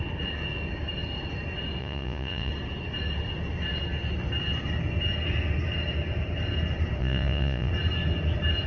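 Diesel-electric freight locomotives running with a steady low engine rumble and a steady high-pitched whine above it, growing a little louder near the end.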